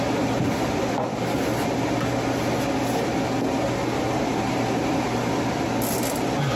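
Steady fan-like hum, with a few faint ticks and soft rubs from a damp sponge wiping down freshly hung wallpaper.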